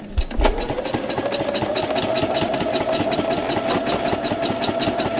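Electric sewing machine starting up about half a second in, its motor whine rising briefly in pitch and then holding steady as it stitches a seam at constant speed, with a fast, even ticking of the needle.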